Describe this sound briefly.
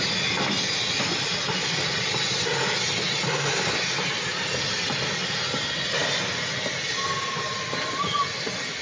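1877 Rogers 4-4-0 steam locomotive K88 'Washington' running slowly past with its train: a steady hiss of steam, with scattered clicks and knocks from the wheels on the track.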